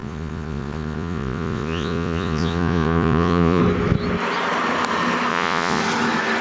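Heavy truck passing on the road close by: engine hum and tyre noise swelling to a peak about three and a half seconds in. The deep rumble cuts off abruptly just after that, while the tyre hiss carries on.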